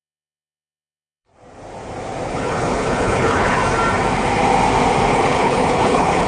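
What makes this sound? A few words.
ambient noise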